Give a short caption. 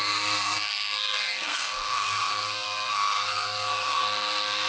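Electric clippers buzzing steadily as they shear the yarn pile of a tufted rug.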